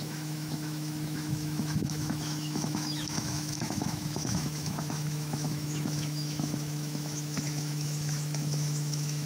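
Hoof beats of a horse moving about: a run of irregular knocks from about one and a half to four and a half seconds in, fainter and sparser afterwards.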